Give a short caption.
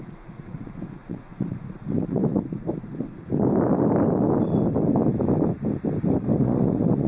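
Gusts of wind buffeting the microphone in uneven surges.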